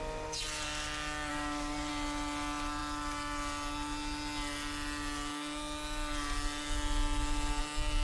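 Table-mounted router spinning a lock miter bit, running with a steady high whine and cutting hiss as a plywood board is fed past the fence. A deep rumble grows louder in the last few seconds.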